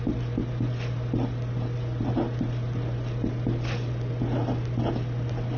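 Pentel pen writing on paper: light, irregular taps and scratches of the pen tip as letters are formed, over a steady low hum.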